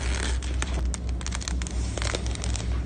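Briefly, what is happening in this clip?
Kinetic sand crumbling and crackling as a drinking glass is pressed down into molded mounds of it: a run of small, crisp crackles and clicks.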